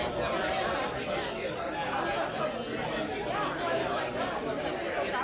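Many people talking at once: a steady hubbub of overlapping conversation with no single voice standing out.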